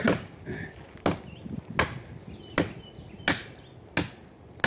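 A large Cuma battle cleaver chopping into the trunk of a live, wet pine tree: seven evenly paced blows, a little under a second apart, each a sharp crack. The blade is striking a hard knot and bouncing off rather than biting in.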